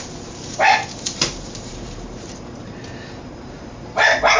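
A dog barking: one sharp bark about half a second in, then two quick barks near the end.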